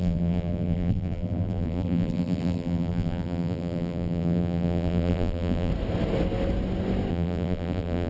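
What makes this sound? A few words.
car engine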